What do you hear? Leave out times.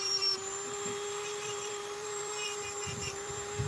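Dremel rotary tool running at a steady high whine as its bit carves wood.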